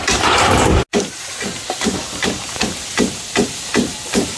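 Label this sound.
chopping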